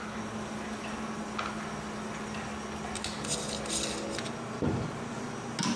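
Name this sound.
coffee grinder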